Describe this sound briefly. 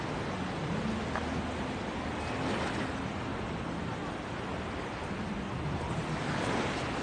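Small surf lapping and washing up onto a sandy beach.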